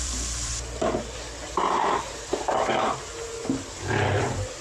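A spatula scraping and stirring sliced mushrooms around a nonstick pot, in about five short strokes roughly a second apart.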